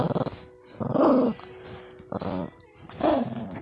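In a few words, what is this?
dog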